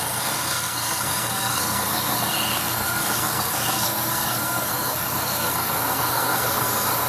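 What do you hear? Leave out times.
Band sawmill running and sawing a mahogany log: a steady mechanical noise from the motor and blade.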